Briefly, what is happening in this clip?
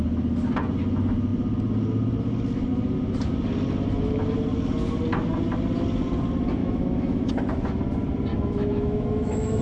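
Suburban electric train pulling away from a station and gathering speed, heard from the open doorway. Its motor whine rises steadily in pitch, with wheel clicks over the rail joints and a dense running rumble.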